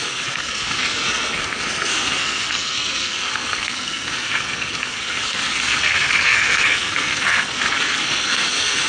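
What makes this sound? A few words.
wind and waves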